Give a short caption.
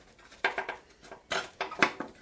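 Light metallic clinks and knocks at irregular intervals, from the sheet-metal fan shroud and starter of a small Briggs & Stratton lawnmower engine being handled and fitted into place.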